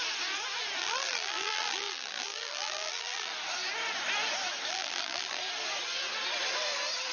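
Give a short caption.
A pack of 1/8-scale nitro RC buggies racing, their small two-stroke glow engines running high-pitched and overlapping, each revving up and down through the corners and straights.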